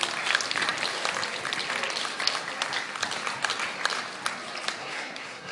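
Audience applauding: dense, irregular clapping that thins out and fades near the end.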